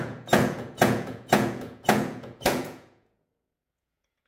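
Steel Monk SMYK 330 g glue-pulling slide hammer struck six times in quick succession, about two a second, each stroke a sharp knock with a short ringing tail. The sliding weight hits its stop to pull a hot-glued mushroom tab on a car's sheet-metal panel, a paintless dent repair pull.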